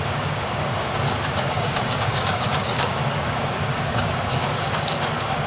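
Wire whisk stirring gram flour and water into a thick batter in a bowl: a steady, soft swishing and scraping, with a few faint clicks of the whisk against the bowl.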